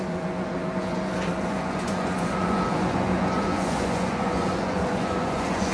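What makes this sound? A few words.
motor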